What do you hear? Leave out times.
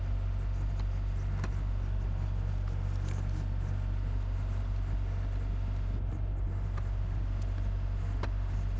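Takeuchi TB235-2 mini excavator's diesel engine running steadily.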